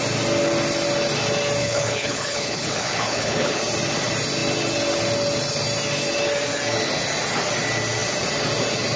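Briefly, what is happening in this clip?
Wooden paint brush handle making machine running, its electric motors and spinning cutter head machining wooden handle blanks: a steady, loud mix of motor running and wood being cut.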